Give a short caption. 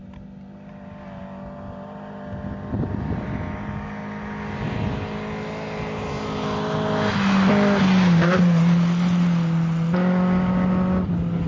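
Rally car engines at full throttle on a gravel stage: one car comes closer and louder.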